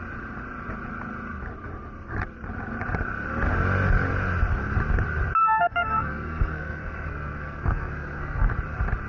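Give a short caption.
Quad bike (ATV) engine running as it is ridden over a rough trail.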